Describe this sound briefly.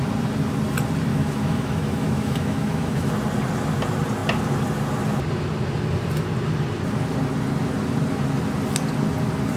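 Dough sticks deep-frying in a commercial fryer: the oil bubbles and sizzles over a steady kitchen hum.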